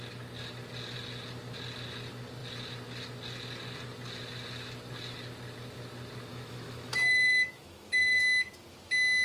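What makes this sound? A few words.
microwave oven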